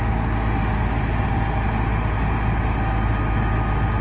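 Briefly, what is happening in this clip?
Dump truck's diesel engine running steadily at low speed with a steady whine, as the truck creeps down a grade with its bed raised, spreading stone from the open tailgate.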